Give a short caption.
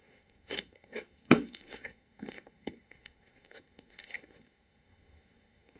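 Glossy slime being stretched, folded and pressed, giving irregular sharp pops and crackles from trapped air, with a handful of louder pops.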